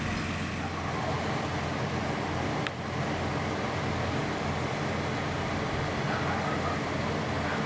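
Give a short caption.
Steady low engine hum of a utility bucket truck running.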